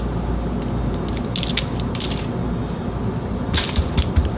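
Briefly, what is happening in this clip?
Salt being sprinkled onto a raw salmon fillet on paper: scattered quiet ticks and crackles.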